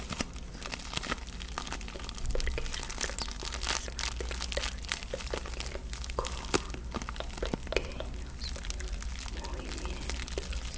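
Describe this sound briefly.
Clear plastic wrap crinkled and crushed between the fingers close to the microphone: a dense, continuous crackling with many small sharp crackles.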